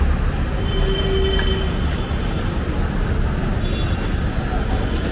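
Steady street traffic rumble and hiss, with a brief high squeal about half a second in.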